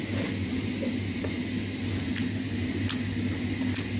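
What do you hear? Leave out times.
Eating a bowl of ramen with wooden chopsticks: scattered short clicks and taps from the chopsticks and bowl, and small mouth sounds of chewing, over a steady low hum.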